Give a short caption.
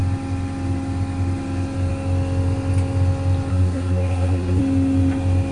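Caterpillar CW34 pneumatic-tyred roller's diesel engine running steadily while the roller travels, heard from the operator's cab: a constant deep hum with a steady higher tone over it.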